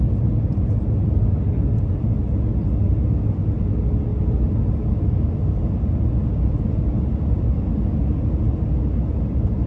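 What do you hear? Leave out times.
Steady low rumble of an airliner's engines and rushing air, heard inside the passenger cabin.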